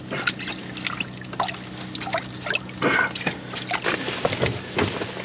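Small irregular splashes, drips and clicks of water in an ice-fishing hole as a hooked bluegill is brought up through it, over a steady low hum.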